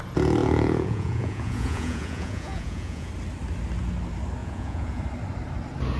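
Town street ambience with car traffic: engines and tyres passing. A louder burst comes about half a second in and fades over the next second.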